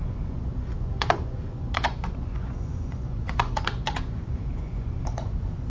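Typing on a computer keyboard: a handful of key presses in short clusters, as a number is keyed into a spreadsheet, over a steady low hum.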